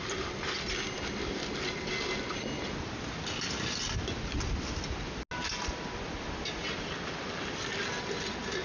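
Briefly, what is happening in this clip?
Oil sizzling in a wok of frying ribbon pakodas.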